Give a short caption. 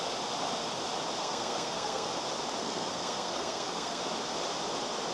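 Steady rush of flowing stream water.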